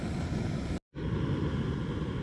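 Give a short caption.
Backpacking gas canister stove burning at full flame under a metal pot: a steady rushing hiss from the burner.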